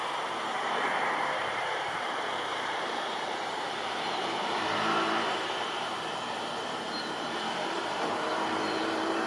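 Turbofan engines of an Embraer regional jet on final approach with its landing gear down: a steady, distant rushing rumble.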